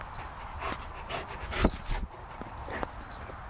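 German Shepherd close to the microphone giving short whines and grunts, the loudest about one and a half seconds in.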